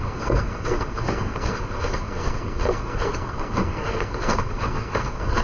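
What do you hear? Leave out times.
Small, irregular clicks and scrapes of fingers turning a plastic tilt-adjustment screw into the underside of a plastic portable LED projector, with a couple of louder handling knocks.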